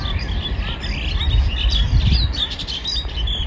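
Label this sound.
freight train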